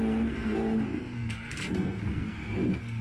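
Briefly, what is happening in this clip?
Nissan Patrol 4x4's engine revving up and down again and again under load as the truck climbs its front wheel onto an Opel Astra's front end. A few sharp knocks break in along the way.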